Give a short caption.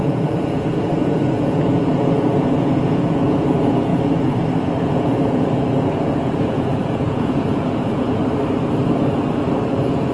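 Boeing 747-8 freighter's four GEnx turbofan engines passing overhead.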